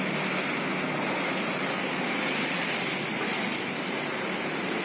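Steady rushing air noise of an electric desk fan blowing across a charcoal grill to fan the coals.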